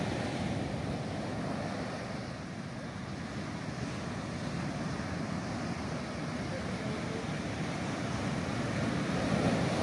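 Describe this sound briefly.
Rough sea surf breaking on a sandy beach.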